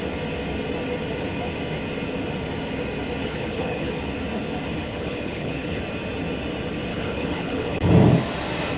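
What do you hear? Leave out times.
Steady running noise of a steam-hauled train.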